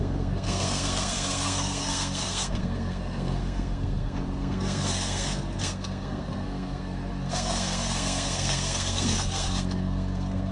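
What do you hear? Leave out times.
A fishing boat's engine running with a steady low hum.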